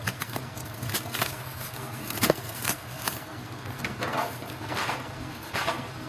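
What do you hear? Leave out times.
Bubble wrap and a plastic mailer bag crackling and rustling as a boxed toy truck is pulled out of them.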